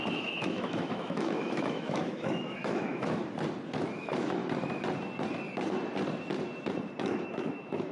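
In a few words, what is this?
drum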